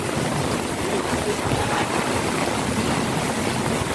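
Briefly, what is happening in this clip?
Heavy rain falling steadily in a downpour, a dense even hiss.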